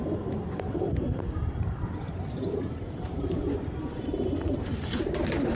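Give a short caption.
Domestic pigeons cooing in low, repeated murmurs.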